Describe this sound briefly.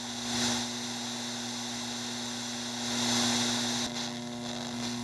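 Steady electrical mains hum under a bed of static hiss.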